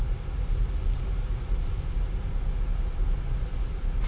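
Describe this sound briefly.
Inside a moving car on a snow-covered road.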